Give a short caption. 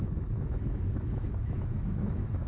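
In-cabin noise of a Mazda NA MX-5 driven at speed: the four-cylinder engine running under load beneath a loud, steady rumble of road and wind noise.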